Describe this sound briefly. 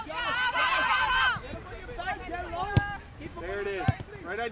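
Voices of players and spectators calling out across a soccer field, too far off to make out.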